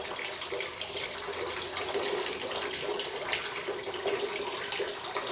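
Water running steadily out of a plastic bottle through three side tubes set at different heights, a continuous splashing flow.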